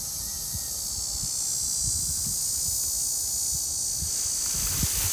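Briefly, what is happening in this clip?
Field insects such as crickets trilling steadily in tall grass.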